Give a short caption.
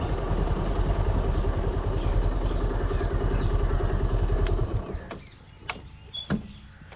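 Motorcycle engine running steadily while riding, with a strong low-pitched drone.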